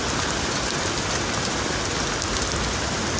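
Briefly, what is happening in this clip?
Rain falling steadily, an even hiss that holds without a break.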